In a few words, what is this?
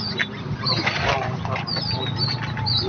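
whistling duck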